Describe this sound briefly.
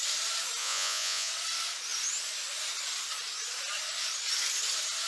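1/24-scale GTP slot cars racing.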